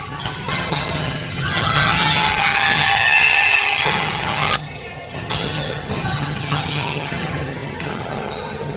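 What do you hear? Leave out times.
Volleyball rally in an echoing gym: sharp slaps of the ball being passed, set and hit, with players shouting calls to each other.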